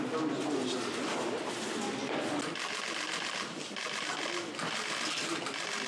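Press camera shutters firing in rapid bursts of clicks, starting a little under halfway through and repeating several times, over a murmur of voices in a room.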